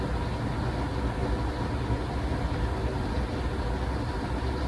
Recorded the air conditioner in our room while in Amman/Jordan last summer with HQ Recorder for iOS.
room, atmosphere, dormitory, ambiance, summer, air-conditioner, hot, cold, ambient, AC, weather, conditioner, dorm, field-recording, ambience, air, Amman, cool, Jordan